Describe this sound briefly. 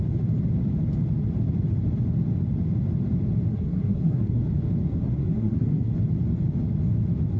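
Steady low roar of a Boeing 737-800's engines and rushing air, heard inside the cabin beside the wing while the jet is low on approach, with a faint steady whine above it.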